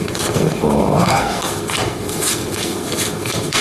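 Sports trading cards handled and thumbed through by hand: a run of soft, quick flicks and slides of card stock against card and the table. A short murmured voice comes about a second in.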